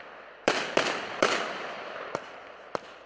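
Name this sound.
firework cake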